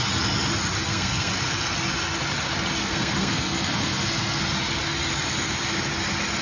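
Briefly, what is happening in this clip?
Model train running on layout track: a steady rumble of wheels and motor with a faint steady hum.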